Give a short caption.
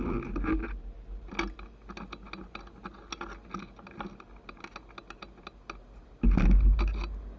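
Irregular light clicks and taps from a motorcycle being handled at a standstill, with its engine not running.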